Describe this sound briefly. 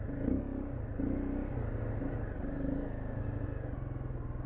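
Fuel-injected dual-sport motorcycle engine running at low trail speed, the throttle opening and closing unevenly in surges.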